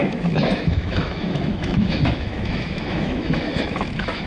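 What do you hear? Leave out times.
Wind rushing over the camera microphone on a mountain bike descending a dirt forest trail, with tyre noise and frequent short clattering knocks from the bike over roots, rocks and boardwalk.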